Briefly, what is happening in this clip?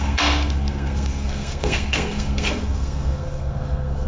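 1999 American Standard Neolo toilet on a flushometer valve flushing.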